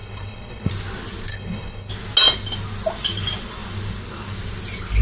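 A few light clinks of a utensil against a cooking pan, the loudest about halfway through, over a faint low hum, with a soft low thump near the end.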